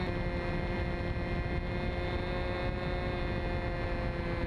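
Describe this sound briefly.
The two-stroke glow engine of an RC Telemaster model plane running at flying speed, recorded from a camera mounted under the plane.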